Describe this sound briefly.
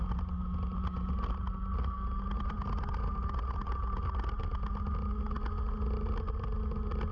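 Racing go-kart engine heard onboard at speed.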